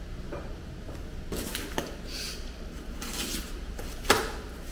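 Handling noises: several short clicks and rustles of objects being moved and opened, over a low steady hum.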